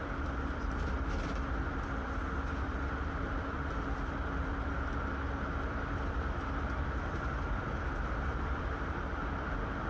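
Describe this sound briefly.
Inside a city bus under way: steady engine drone and road rumble, with a constant hum and a few faint rattles.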